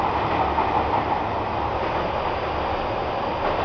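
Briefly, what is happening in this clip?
Nagoya Municipal Subway N3000 series train running at steady speed, heard from inside the car: an even rumble of wheels on rail and running noise.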